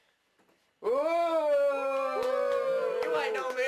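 Several voices break into long, drawn-out cries together about a second in, overlapping and held, as a mock talk-show audience greets a guest; sharp hand claps start joining in near the end.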